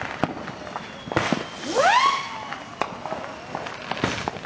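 Fireworks going off: a whistling firework rises quickly in pitch and then slowly falls about two seconds in, with several sharp pops scattered through.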